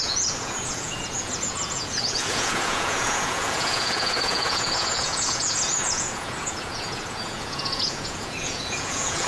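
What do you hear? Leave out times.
Outdoor ambience.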